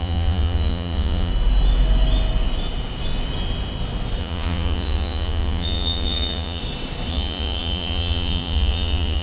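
Many cast-iron Nambu ironware wind bells (furin) ringing in the breeze, their high clear tones overlapping without pause and growing brighter near the end. A steady low rumble runs underneath.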